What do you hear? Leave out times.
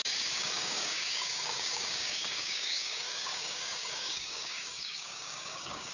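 Power-driven metal meat grinder running steadily while tomatoes are fed in and ground to pulp.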